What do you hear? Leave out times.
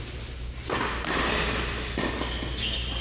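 Tennis balls struck by rackets and bouncing on the court during a rally.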